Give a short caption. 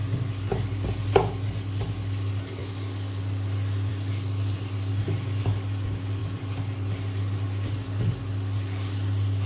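Wooden spatula stirring and scraping a sticky date and fig mixture in a nonstick pan, with a light sizzle as it cooks.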